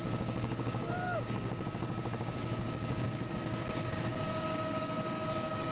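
Light helicopter in flight, heard from inside the cabin: steady engine and rotor noise with a fast rotor beat under a steady high whine. A short tone bends up and back down about a second in.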